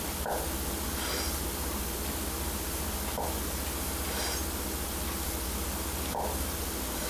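Chef's knife slicing through soft peeled avocado, the blade knocking on a wooden cutting board three times, about three seconds apart.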